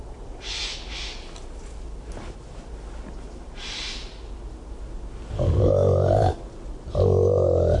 Near Chagford - Squawks and snorts: deer stalking with Nika
a dusk ramble with Nika the funky deer stalker near Chagford. A great evening of mindful listening and giggles. This was recorded using a Brady parabolic reflector, 2 Brady omni mics to an Olympus LS14
United Kingdom, October 2018